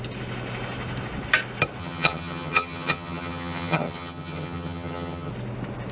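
A run of about six sharp metallic clinks, each with a short ring, over a steady low hum.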